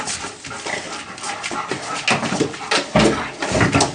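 A dog's breathing and snuffling close to the microphone, with a couple of heavy bumps about three seconds in.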